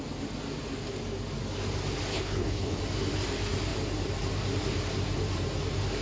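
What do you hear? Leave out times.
Chili-pepper dry-cleaning machine running with a steady low hum, with the dried chilies tumbling and rattling over its stainless steel mesh screen.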